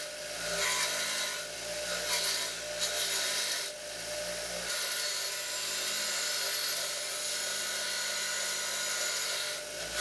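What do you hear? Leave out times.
Bench grinder running with the steel handle of an antique wrench pressed against the grinding wheel: a steady motor hum under a grinding hiss that swells and eases as the metal is pressed and moved across the wheel.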